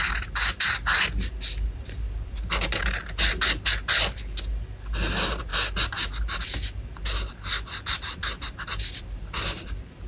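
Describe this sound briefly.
Art marker nibs stroking over colouring-book paper in many short, quick, irregular strokes. The sound is faint and scratchy.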